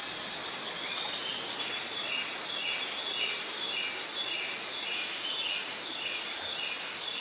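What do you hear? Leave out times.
Night-time cricket ambience.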